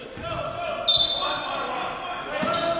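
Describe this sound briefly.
Basketball game sounds in a large gym: indistinct players' and spectators' voices.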